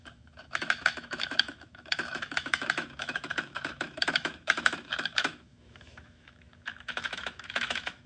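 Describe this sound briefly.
Computer keyboard spacebar pressed rapidly over and over, its stabilizers taken out, giving quick runs of sharp clicks.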